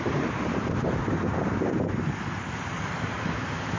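Wind buffeting the phone's microphone with a fluctuating rumble, over the noise of road traffic, with stronger gusts near the start and about two seconds in.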